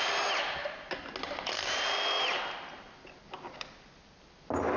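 A Milwaukee Fuel brushless cordless tool (impact wrench or ratchet) spinning the bearing cap bolts off a Dana 30 differential carrier. It runs in three short bursts with a steady high motor whine, and there are a few light metal clicks between the bursts.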